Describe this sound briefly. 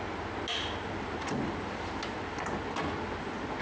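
A lamp and its plug lead being handled and plugged into a socket on a benchtop trainer board.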